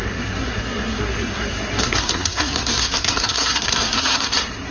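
Steady drone of the blasting rig's air compressor engine running, with two held tones over a low rumble. From about two seconds in, a dense crackling patter of fine crushed glass abrasive pouring through the mesh sieve into the blast pot lasts a little over two seconds.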